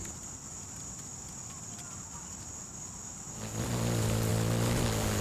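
Insects trilling steadily in one continuous high note. About three and a half seconds in, a louder, steady low hum comes in over it.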